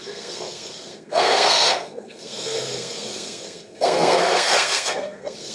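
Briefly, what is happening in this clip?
A latex balloon being blown up by mouth.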